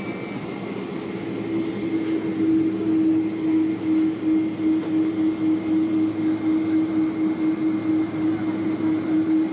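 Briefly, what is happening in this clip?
Pratt & Whitney PW4000-series turbofans of a Boeing 777-200ER heard from inside the cabin at taxi power: a steady engine drone with a held low hum and a faint high whine.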